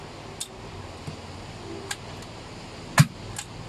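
Pneumatic 34-degree framing nailer firing a nail once, a sharp loud bang about three seconds in, followed by a softer click. A few faint clicks come before it.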